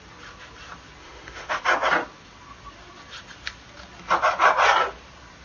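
Kitchen knife sawing through a grill-toasted shawarma wrap on a wooden cutting board: two rasping strokes, the second about a second long. A short click comes near the end.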